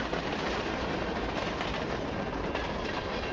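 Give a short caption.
A freight train's cars rolling past: steel wheels clattering over the rail joints under a steady deep rumble, with scattered clanks from the tank cars, gondolas and covered hoppers.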